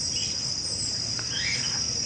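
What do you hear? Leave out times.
Steady, high-pitched insect drone, with short falling bird chirps scattered over it.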